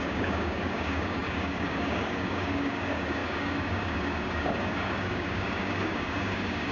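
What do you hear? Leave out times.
A long freight train of wagons loaded with steel coils rolling past at a steady pace, its wheels running continuously over the rails.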